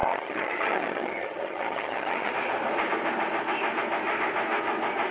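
Consul top-load washing machine spinning fast in a suspension test, the tub giving a steady, rapid clatter; one of its suspension rods has come off, so the tub is running loose.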